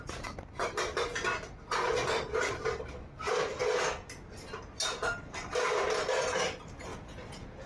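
Pots and dishes clattering and clinking in repeated bursts, several clusters of sharp knocks over the whole stretch.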